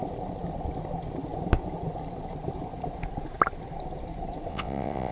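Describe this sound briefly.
Creek water heard through a camera held underwater: a steady, muffled gurgle.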